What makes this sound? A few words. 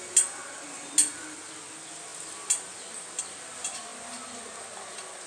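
insect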